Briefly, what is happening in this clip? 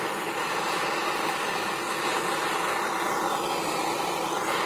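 Handheld propane torch burning with a steady hiss of the flame as it plays over an aluminum transmission case, heating it toward brazing temperature. Its tone shifts slowly now and then.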